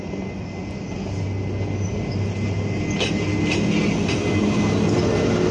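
Taiwan Railways E234 electric locomotive approaching at speed, its steady electrical hum growing louder. From about two and a half seconds in, its wheels click over the rail joints.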